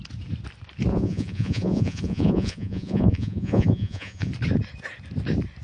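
Footsteps of someone walking with a handheld phone, the phone jostling: dull thumps about twice a second, starting about half a second in.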